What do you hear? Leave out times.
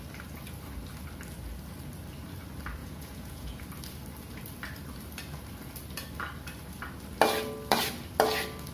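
A metal spatula scraping and knocking against a metal wok in four bursts of rapid strikes, each leaving a short ringing tone, as chilli-sauced eggs are scooped out onto a plate. Oil sizzles steadily underneath.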